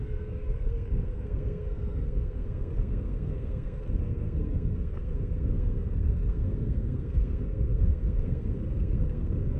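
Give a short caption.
Xiaomi Mi Scooter Pro 2 electric scooter riding along an asphalt road: a steady low rumble of tyre and wind noise, with a thin steady whine above it.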